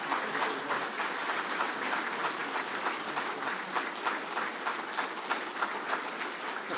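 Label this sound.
applause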